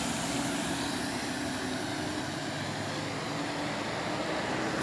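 A truck engine running steadily, with a low hum under a wash of road noise.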